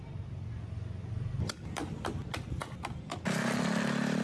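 About seven sharp clicks roughly a third of a second apart, then a loud motor starts running about three and a half seconds in.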